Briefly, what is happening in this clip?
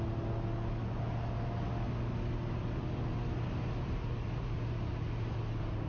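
Nissan 300ZX's V6 engine heard from inside the cabin under hard acceleration at highway speed.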